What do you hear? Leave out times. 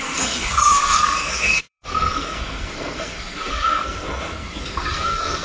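Morning birdsong from several birds.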